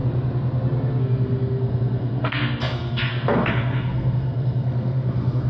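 Pool shot on a sinuca table: the cue tip strikes the cue ball and balls click together, four sharp clicks in about a second starting around halfway, the last the loudest. A steady low hum runs underneath.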